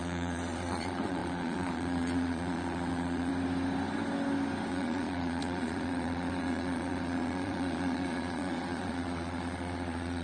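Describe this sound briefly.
Tata Hitachi excavator's diesel engine running steadily while the bucket digs into the soil.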